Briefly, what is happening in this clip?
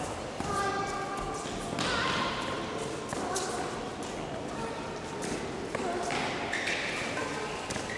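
Tennis rally.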